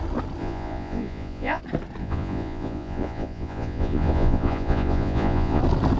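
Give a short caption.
Mountain bike ridden down a dry dirt forest trail: tyres rumbling and the bike rattling over roots and stones, with wind on the camera microphone.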